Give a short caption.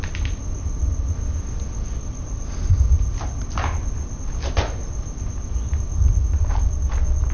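Crickets chirping in a steady, unbroken, high-pitched night chorus.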